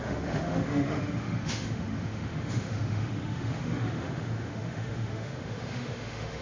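Launched Lightning Rod roller coaster train rumbling along its wooden track as it pulls away from the station and heads up the launch hill, with two short hissing bursts about a second apart.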